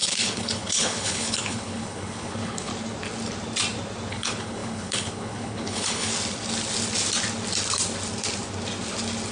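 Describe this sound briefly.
Crab legs and shells being cracked and pulled apart by hand in plastic gloves.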